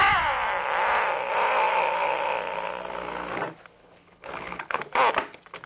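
Handheld electric drill boring a screw hole into a wooden dining chair frame: the motor speeds up and slows down once, then runs steadily under load for about three seconds and stops, followed by a few short clicks and brief bursts.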